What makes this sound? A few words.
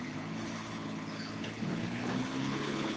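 wheel bearing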